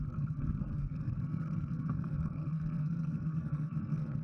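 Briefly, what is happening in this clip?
Steady muffled drone of a mountain bike rolling along a dirt singletrack, picked up by a camera mounted on the rider or bike: tyre and wind noise with a constant low hum.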